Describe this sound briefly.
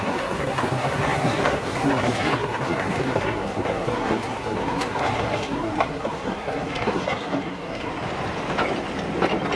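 A short train with two 0-4-0 saddle-tank steam locomotives, a Robert Stephenson & Hawthorns and an Andrew Barclay, and a coach passes close by. Its wheels clack over the rail joints and its running gear rattles, loudly and steadily.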